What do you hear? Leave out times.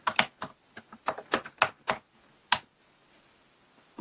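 Fingers tapping and typing on a device: a string of sharp, irregular clicks.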